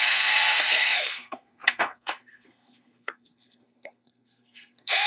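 Small Ryobi cordless screwdriver with a drill bit boring into a dried egg gourd shell: the motor whines up, runs for about a second with the bit grinding through the shell, and winds down. A few small clicks and taps follow, and the drill starts again near the end.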